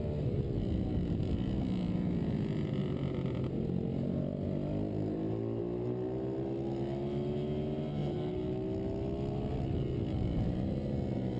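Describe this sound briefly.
Pit bike's single-cylinder YX140 four-stroke engine revving hard, heard from on board: the pitch climbs and drops back over and over as the throttle is opened and closed through the corners.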